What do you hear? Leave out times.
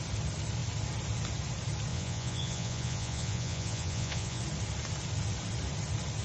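Shrimp and green beans sizzling in a steel wok while a wooden spatula stirs them, scraping and tapping lightly against the pan now and then, over a steady low hum.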